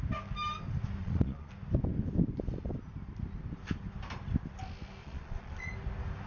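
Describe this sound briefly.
Wind buffeting the microphone in gusts over a faint steady low hum, with scattered clicks and metallic rattles from straps and trailer hardware as a hot tub is tied down on a utility trailer.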